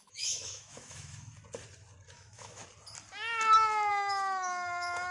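Domestic cat giving one long, drawn-out meow that starts about three and a half seconds in, rises briefly and then slowly falls. Before it, faint scraping of a stick stirring mortar in a tin, and a low thump near the end.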